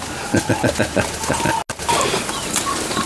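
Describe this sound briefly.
Chickens clucking.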